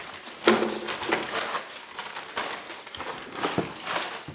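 Hands rummaging through a cardboard box being unpacked: irregular rustling and crinkling of packaging with scattered knocks and clicks of items being handled, the sharpest knock just under a second in.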